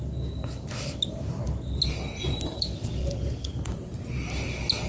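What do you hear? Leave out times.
Newly hatched cockatiel chick peeping.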